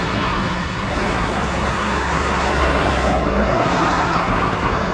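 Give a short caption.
Steady running noise of a moving vehicle.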